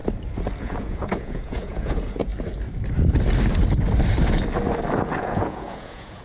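Mountain bike rolling down a steep dirt trail covered in dry leaves: tyres crackling over the leaves and the bike rattling over bumps, with a louder rush of tyre and ground noise from about three seconds in that eases off near the end.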